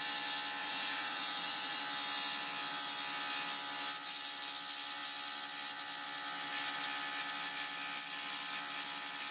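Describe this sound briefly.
Pégas 21-inch precision scroll saw running steadily, its reciprocating blade cutting two stacked pieces of 3/8-inch wood as they are fed slowly around a curved line.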